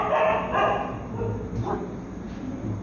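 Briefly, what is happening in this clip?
Street dogs barking.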